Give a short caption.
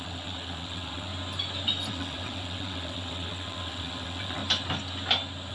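Hitachi crawler excavator's diesel engine running steadily under load as the machine climbs onto a truck trailer.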